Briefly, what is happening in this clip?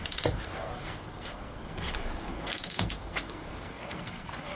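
Rusty vintage benchtop lever metal shear being handled during disassembly: scattered metallic clicks and knocks from its parts.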